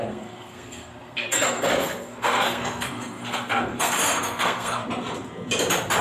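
Irregular metallic clanking and knocking, as of tools and engine parts being handled against metal. It starts about one and a half seconds in and goes on in uneven clusters.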